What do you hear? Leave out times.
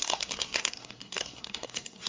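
Foil wrapper of a Yu-Gi-Oh! Legendary Duelists Season 1 booster pack crinkling and tearing as it is ripped open by hand, a dense run of crackles.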